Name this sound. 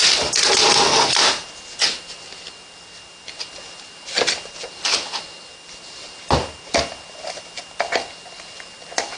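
hand tools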